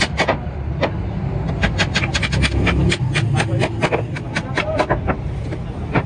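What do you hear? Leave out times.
Hammer driving steel nails through wooden planks.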